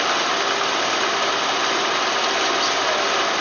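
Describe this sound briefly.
Steady mechanical running noise, an even hum with hiss that does not change.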